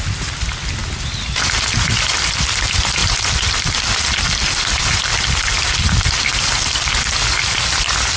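Chopped vegetables hitting hot oil in a frying pan over a wood fire, sizzling and crackling densely. The sizzle starts suddenly about one and a half seconds in and stops abruptly just before the end, over a low rumble.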